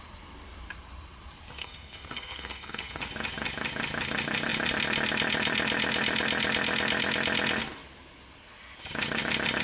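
Model five-cylinder radial engine running on compressed CO2, its rapid exhaust puffs building steadily louder and faster over several seconds as it speeds up. It drops away suddenly near seven and a half seconds in, picks up again, and drops away once more near the end.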